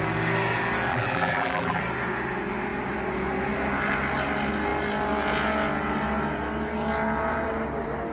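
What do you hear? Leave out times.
Mini Stock race cars' four-cylinder engines running hard at speed around the oval, several cars at once, the engine pitch rising and falling as they go through the turns and down the straights.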